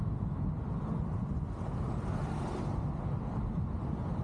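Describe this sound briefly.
Steady low rumble of road and wind noise from a car driving.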